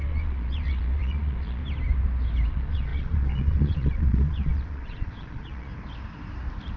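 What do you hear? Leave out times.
Birds chirping over and over, with wind rumbling on the microphone.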